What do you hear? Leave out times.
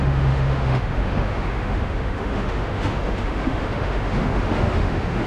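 Calm sea lapping against jetty rocks, with wind on the microphone.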